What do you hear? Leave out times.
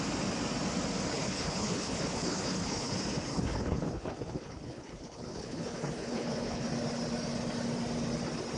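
Cummins X15 diesel engine of a Kenworth W900L running steadily at idle, heard up close at the engine bay, with a high whine over the engine noise.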